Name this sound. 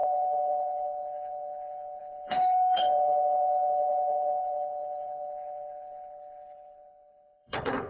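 doorbell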